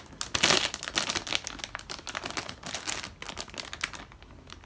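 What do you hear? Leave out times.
Thin clear plastic bags crinkling as bagged plastic model-kit runners are handled and lifted out of a box, in bursts broken by a few short pauses.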